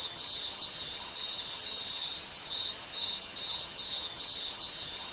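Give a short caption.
A steady, high-pitched chirring insect chorus that does not change.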